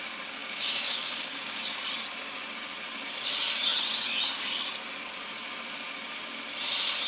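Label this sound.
belt grinder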